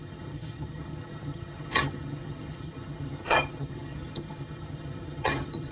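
Pastry brush clinking against a stainless steel bowl as it scoops mayonnaise, three sharp clinks a second and a half to two seconds apart, the middle one loudest, over a steady low hum.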